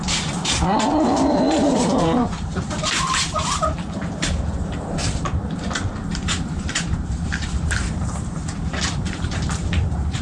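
Chickens: one drawn-out call of about a second and a half, wavering in pitch, then a couple of short clucks. Soft scattered clicks run through the rest.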